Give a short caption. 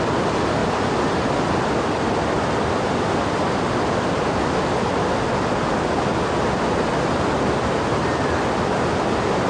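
Steady rushing of a swollen, silt-laden Himalayan river in flood.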